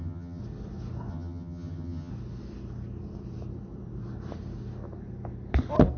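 Steady low hum, then two sharp bumps close together about five and a half seconds in as the recording phone is knocked and handled.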